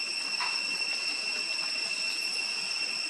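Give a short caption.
Steady, unbroken high-pitched drone of insects over an even hiss, holding one pitch throughout.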